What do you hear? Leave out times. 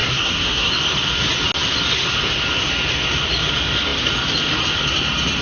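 Union Pacific freight train of refrigerated boxcars rolling past: a steady rumble of steel wheels on rail.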